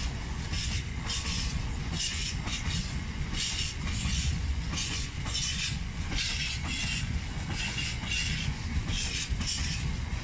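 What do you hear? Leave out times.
A Class 66 diesel-electric freight locomotive passes close by.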